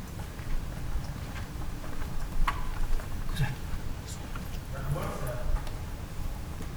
via San Vito, Trieste, Italy - small window with riped safety net
whispering voices ... wondering why there is someone standing still, close to small window, with hand, silently projected inside ... discussing dilemma on what kind of sounds are almost inaudible